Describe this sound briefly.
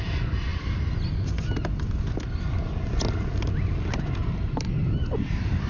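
Wind buffeting the microphone in a steady low rumble.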